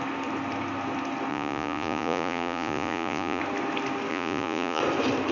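Steady hum of a Prestige induction cooktop running at full power, with tomato masala simmering in the frying pan. A glass lid clinks onto the pan about five seconds in.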